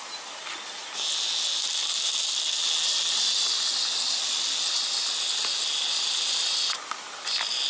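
A camcorder's zoom motor whirring faintly and steadily as the lens zooms in. It stops with a click near the end, then runs again briefly.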